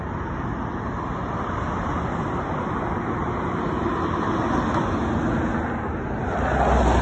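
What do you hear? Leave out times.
Road traffic on a city street passing by.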